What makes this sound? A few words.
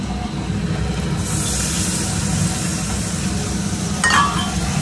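frying food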